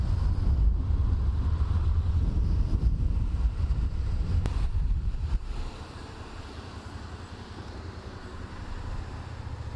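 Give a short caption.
Riding a Suzuki SVF650 Gladius on wet roads, heard through a microphone inside the helmet: heavy wind rumble over the V-twin engine and tyres on the wet road.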